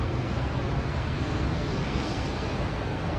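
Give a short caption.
Street traffic: a steady hum of engines and tyres.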